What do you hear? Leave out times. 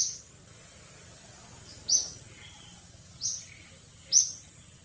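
A bird calling.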